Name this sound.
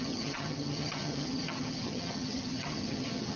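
ship engine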